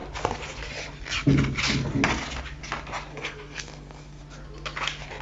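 Paper rustling and crackling as the large pages of a picture book are handled and turned, with a louder, lower sound about one and a half seconds in.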